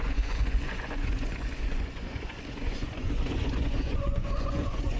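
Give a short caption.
Mountain bike descending a rocky trail at speed: wind rushing over the action camera's microphone, with the bike's chain and frame clattering over rocks.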